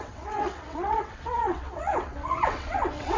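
Newborn wolfdog puppies crying: a quick run of short, high whimpering cries that rise and fall, several overlapping.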